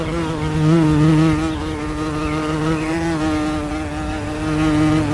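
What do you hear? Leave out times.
A flying insect buzzing close by.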